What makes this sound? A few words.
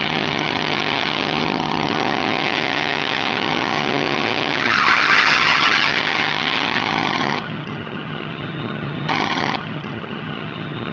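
vehicle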